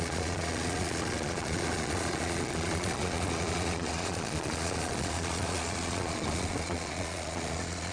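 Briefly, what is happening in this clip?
Motorcycle engine running steadily while the sidecar rig rides along a country lane, with wind and road noise over it.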